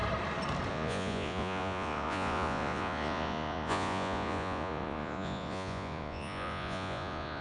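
Badminton rackets striking a shuttlecock during a rally, a series of sharp hits with the loudest crack about three and a half seconds in, along with footfalls on the court, echoing in a large sports hall.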